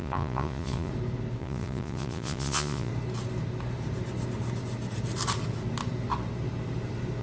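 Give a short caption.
Irregular knocks and clicks of a kitchen knife cutting a leek on a plastic cutting board, over a steady low hum.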